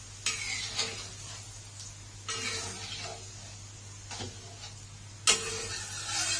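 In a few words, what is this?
ladle stirring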